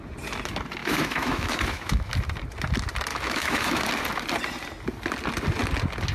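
Black plastic sack crinkling as loose compost is shaken out of it into a pot, the compost rustling as it pours, with many small crackles. It starts about half a second in and is loudest through the middle.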